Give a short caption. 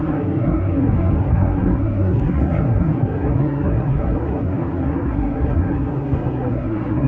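Electric bicycle's motor whining at a steady pitch while riding.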